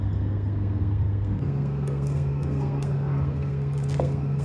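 Fingers picking at and peeling clear plastic shrink wrap off a small cardboard box, with scattered crinkles and scratches. A steady low hum runs underneath and steps up in pitch about one and a half seconds in.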